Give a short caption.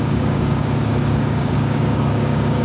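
Wake surf boat's 420-horsepower inboard engine running steadily under load, a low even hum under the rushing hiss of water churning in the weighted-down boat's surf wake.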